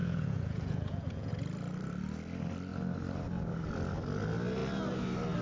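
Small mini dirt bike engine running and revving as the rider holds it in a wheelie, with crowd voices around it.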